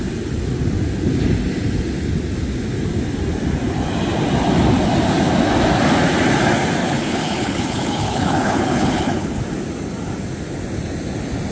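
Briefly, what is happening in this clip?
Sea waves breaking and washing up a sandy beach, a continuous rushing of surf that swells and eases with each set of waves.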